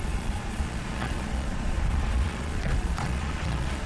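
Sparse keystrokes on a computer keyboard: a handful of single, irregularly spaced clicks over near silence.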